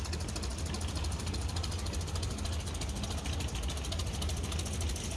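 Antique farm tractor engine running at slow parade speed as a steel-wheeled tractor drives past, a steady low rumble with an even, rapid beat.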